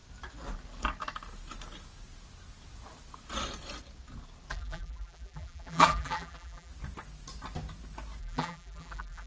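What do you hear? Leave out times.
Mother dog shifting and licking her newborn puppies on a soft dog bed: scattered faint rustling and wet clicks.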